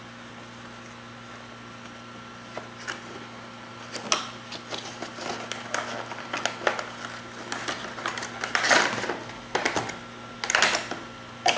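Cardboard cube box and its plastic wrapping being handled and opened: scattered taps, scrapes and rustling crinkles as the cube comes out, starting about a third of the way in, with the loudest bursts near the end. A faint steady hum sits underneath.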